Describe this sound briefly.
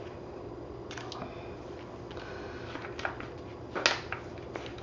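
Clear plastic carrier sheet of heat transfer vinyl crinkling and rustling as it is handled, lifted and set down on a cotton T-shirt.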